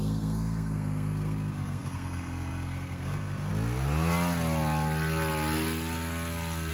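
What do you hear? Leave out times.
Snowmobile engine running steadily under way.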